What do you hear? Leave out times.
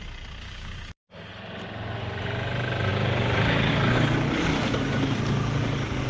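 Ford Endeavour's 3.2-litre five-cylinder diesel revving hard under load on a steep dirt climb, its tyres spinning and churning the loose soil as traction runs out. The engine note rises, holds high and sags.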